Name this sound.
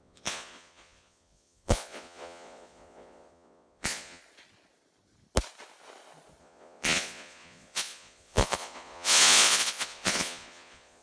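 firework cake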